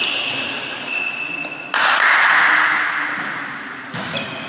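A volleyball struck twice in quick succession about two seconds in, each hit a sharp smack that echoes around the sports hall. A faint high steady tone, like a whistle, sounds at the start and again near the end.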